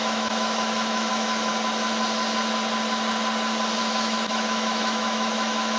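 Milling machine running steadily as a 5 mm carbide endmill slowly cuts into a sheared cam chain tensioner bolt in a Suzuki Quadrunner cylinder: an even hum with a fainter, higher steady whine.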